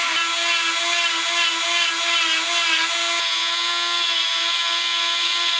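Flexible-shaft rotary carving tool running at a steady high-pitched whine as its burr carves walnut. The pitch holds constant, with a slight change in tone about three and a half seconds in.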